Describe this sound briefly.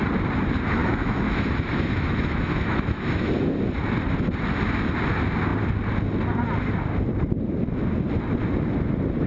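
Motorcycle riding at road speed, heard from a bike-mounted camera: heavy wind buffeting on the microphone over the steady running of the engine and tyres, easing briefly a few times.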